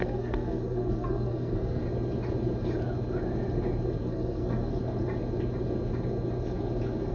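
Room background: a steady low hum with scattered faint ticks and clicks at irregular intervals.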